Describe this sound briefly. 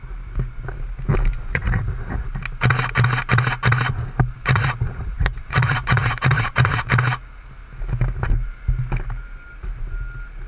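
Fire engine backing up.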